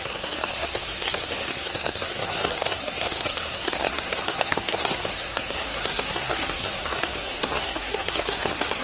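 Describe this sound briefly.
Steady rain falling on wet brick paving and a road.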